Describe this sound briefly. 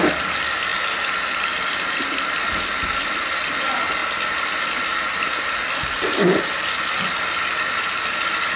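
Manual toothbrush scrubbing teeth in irregular strokes.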